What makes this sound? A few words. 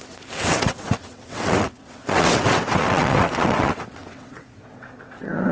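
rustling, puppy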